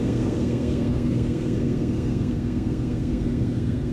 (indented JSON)
{
  "title": "Green Ln, Malton, UK - Combine harvesting ...",
  "date": "2017-08-21 12:00:00",
  "description": "Combine harvesting ... plus the movement of tractors and trailers ... open lavalier mics clipped to sandwich box ...",
  "latitude": "54.13",
  "longitude": "-0.55",
  "altitude": "81",
  "timezone": "Europe/London"
}